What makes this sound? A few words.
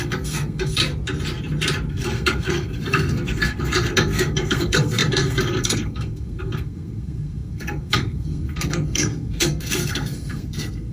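pipe fitting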